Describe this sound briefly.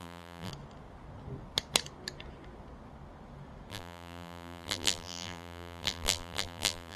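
Sharp little plastic clicks from the fire button and loose display frame of a Geekvape Aegis Legend 2 vape mod being pressed by hand. There are a few scattered clicks.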